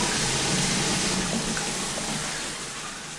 Walking Holme Urinals
The constantly flushing urinals. Walking Holme